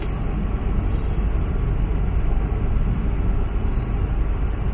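Steady low rumble of a vehicle's engine running at low speed, heard from inside the cabin.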